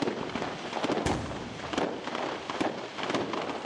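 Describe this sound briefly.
Aerial fireworks display.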